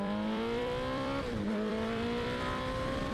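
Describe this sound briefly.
Suzuki Hayabusa's inline-four engine accelerating on the road.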